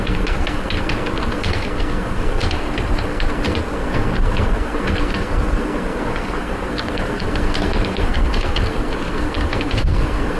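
Typing on a computer keyboard: quick runs of faint keystrokes with short pauses between words.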